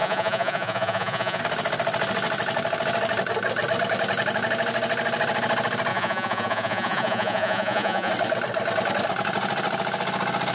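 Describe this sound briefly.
An old sewing machine converted into a scroll saw runs steadily, its blade stroking rapidly up and down as it cuts through plywood.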